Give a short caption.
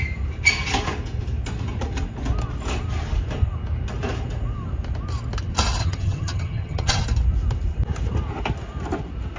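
Metal clinks and knocks of a folding perforated-metal grill stand being unfolded and set on a metal tabletop, a few sharp ones standing out. Birds call faintly in the background.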